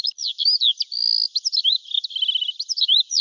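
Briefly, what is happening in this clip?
Songbirds chirping and twittering in a quick, continuous series of high calls and short whistled notes.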